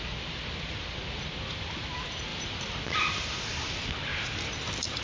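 Dogs playing on grass: over a steady outdoor hiss, a dog gives a brief, high cry about two and a half seconds in, just after a sharp knock, with a few lighter clicks later.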